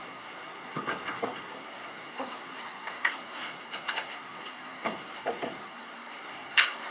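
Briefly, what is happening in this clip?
Old wooden boards knocking and clattering as they are handled and laid as slats across a wooden frame: irregular knocks in scattered groups.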